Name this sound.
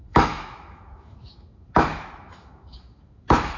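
felling wedge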